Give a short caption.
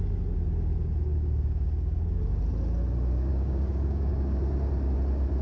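A Pinzgauer 710M's air-cooled engine is heard loud and close as the truck is driven, a heavy rumble whose pitch rises and falls with the throttle.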